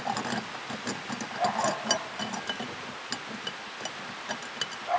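Paper towel rubbing round the inside of a cast-iron skillet on a gas canister camping stove, with irregular scuffs and light clicks and knocks as the pan shifts on the burner.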